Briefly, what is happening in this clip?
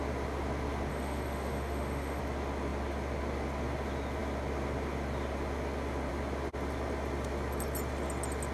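Steady low hum and fan noise of outdoor heat pump units running in heat mode.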